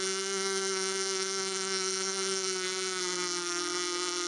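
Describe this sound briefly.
AE 0.1cc model diesel engine, a tiny two-stroke compression-ignition engine, running at high revs with a steady high-pitched buzz.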